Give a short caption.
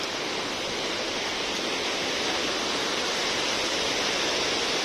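Fast-flowing mountain water rushing steadily, an even hiss that holds throughout.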